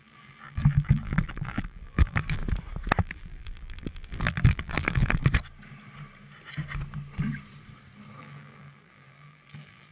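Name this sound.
ice hockey game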